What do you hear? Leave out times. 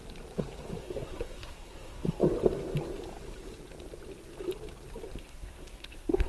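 Muffled underwater sound of a snorkeler swimming, heard through a GoPro's waterproof housing.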